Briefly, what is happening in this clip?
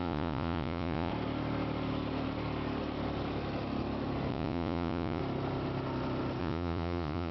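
ATV engine running close to the microphone while riding a gravel trail.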